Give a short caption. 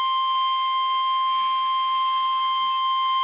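NOAA Weather Radio 1050 Hz warning alert tone, sounded as part of the Required Weekly Test: a single steady tone held unbroken at an even level.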